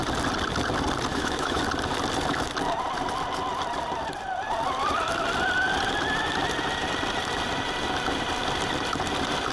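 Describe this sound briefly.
Traxxas Slash RC truck driving over grass, gravel and leaves, heard from its on-board camera: an electric motor whine rising and falling with speed over the rattle of tyres and chassis.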